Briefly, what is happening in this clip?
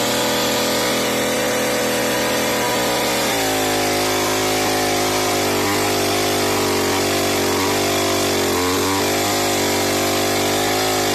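Petrol chainsaw running continuously.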